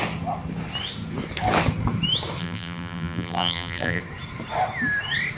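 A bird calling faintly outdoors: a short chirp that sweeps up in pitch, repeated about once a second, with a few soft clicks among the calls.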